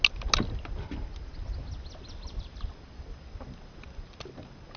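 Water sloshing and splashing around a musky held in a landing net against the side of a boat while it is unhooked with pliers. Two sharp clicks come just after the start, with a low rumble in the first few seconds and small splashes and ticks after.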